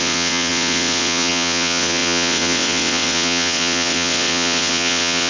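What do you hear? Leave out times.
Carpet-cleaning extraction machine's vacuum running steadily: an even, hissing noise that does not change.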